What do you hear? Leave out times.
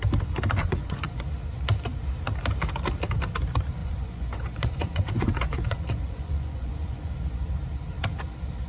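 Typing on a laptop keyboard: irregular keystroke clicks, some in quick runs, others single, over a low steady hum.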